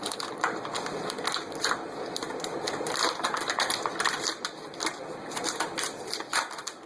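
Diced pancetta starting to fry in olive oil in a skillet: a light sizzle with irregular crackles and pops of spitting fat.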